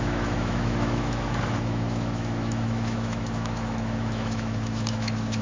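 Horse's hooves beating on sand arena footing at the trot, with a steady low hum underneath.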